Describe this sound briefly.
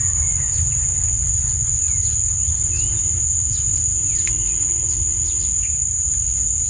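Steady high-pitched drone of an insect chorus, over a continuous low rumble, with a few faint ticks.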